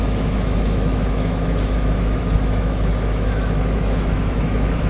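Generators running with a steady low hum that drowns out the storm, with the surf of storm waves as a rushing noise beneath it.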